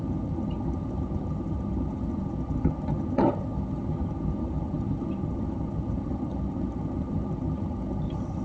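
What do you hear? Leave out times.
Steady electrical hum with a low pitch and a fainter higher one.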